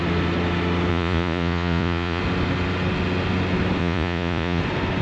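Triumph Speed Triple 1200 RS's inline three-cylinder engine running at a steady cruise, its note holding even, under a steady rush of wind noise.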